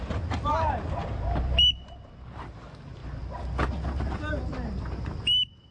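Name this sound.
whistle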